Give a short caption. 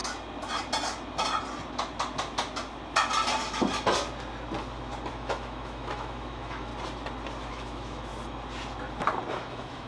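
Clatter of metal kitchen tools and trays.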